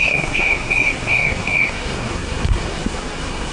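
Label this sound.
whistle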